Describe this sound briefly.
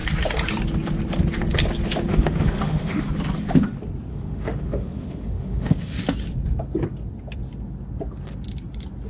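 Water lapping and slapping against the hull of a small boat.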